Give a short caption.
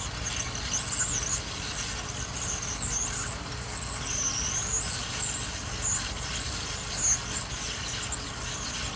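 Hot-air rework station handpiece blowing on a circuit board, heating a surface-mount IC to melt its solder: a steady rush and hum with a high, wavering whistle that glides up and down in pitch.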